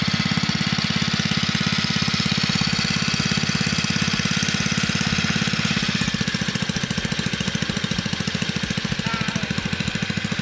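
A small engine running steadily with a rapid, even beat.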